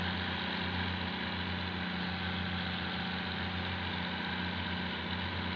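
Boat engine running steadily at an even speed, a low droning hum.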